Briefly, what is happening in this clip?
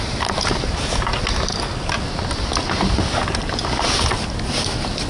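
Irregular sharp taps and clicks over a low outdoor background, like scattered footsteps on cobblestones.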